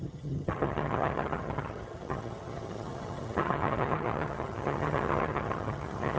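Distant New Year fireworks show: a dense crackling of bursting shells over a low, thunder-like rumble. The crackle sets in sharply about half a second in, then surges again midway and near the end.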